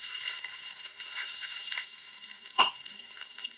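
Water heating over the onion-and-chilli tempering in a kadai, with a faint sizzle, while a metal spatula stirs. A few light scrapes and one sharp clink of the spatula against the pan come a little under three seconds in.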